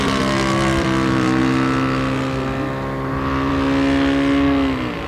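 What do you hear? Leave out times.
Engine and propeller of a 1:5 scale SAI KZ II radio-controlled model aeroplane, droning steadily in flight.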